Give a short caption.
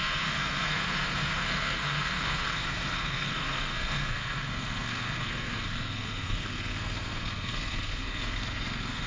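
Big adventure motorcycle's engine running as it rides a dirt trail, the revs rising and falling, heard from a camera mounted on the bike, under a steady rushing hiss.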